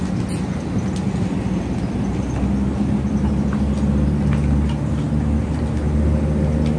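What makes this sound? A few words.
vehicle engine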